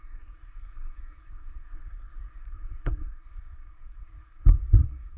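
Three sharp knocks over a low, uneven rumble: one about three seconds in, then a louder pair close together about four and a half seconds in.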